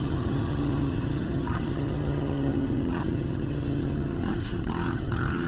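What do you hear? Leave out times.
Yamaha Raptor 700 ATV's single-cylinder four-stroke engine through a Big Gun dual exhaust, loud and revving up and down with the throttle while riding.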